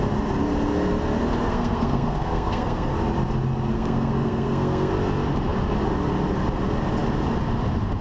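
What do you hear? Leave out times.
Ford Mustang GT's V8 heard from inside the cabin while lapping a race track, its note climbing in pitch again and again as the car accelerates through the gears. Road and wind noise run underneath.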